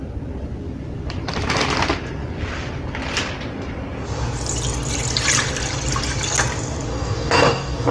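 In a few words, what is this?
water pouring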